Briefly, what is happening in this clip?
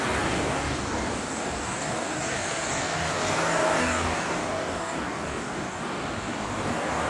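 Road traffic: cars and light vans driving past one after another over a level crossing, four passings that each swell and fade, with a low engine hum.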